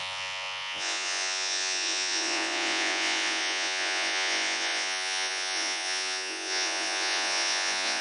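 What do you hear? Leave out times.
Makita angle grinder with an abrasive disc cutting through a steel pipe.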